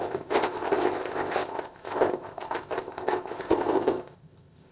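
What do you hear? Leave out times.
Lip balm tubes rattling and rustling as a hand rummages through a bucket of them held close to the microphone.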